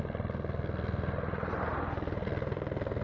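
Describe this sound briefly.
A two-bladed Bell utility helicopter flying low overhead, its main rotor beating rapidly under a turbine whine.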